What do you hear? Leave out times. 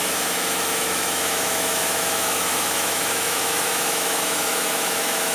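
Engine of a JLG 800AJ articulating boom lift running while the boom is worked from the basket.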